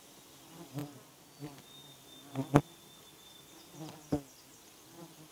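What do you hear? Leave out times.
Flying insects buzzing close by, the drone wavering up and down in loudness.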